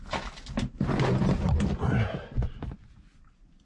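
A caver scrambling over rough lava rock: scuffs and knocks of boots and hands on rock, mixed with short strained vocal sounds, for about three seconds before it stops.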